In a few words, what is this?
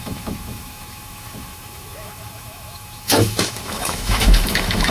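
bow shot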